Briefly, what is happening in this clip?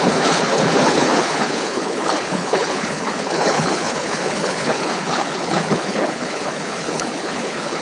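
Sea waves washing against the shore, a steady rushing that surges louder now and then.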